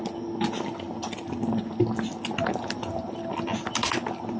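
Thick white pasta sauce simmering in a pot, giving faint scattered pops and clicks over a low steady hum, with a sharper double click about three and a half seconds in.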